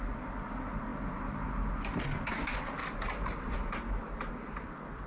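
A cluster of knocks and clicks starting about two seconds in and lasting a couple of seconds: a Siamese cat jumping up and landing on a plastic-topped printer on a wall shelf, its paws knocking and ticking on it.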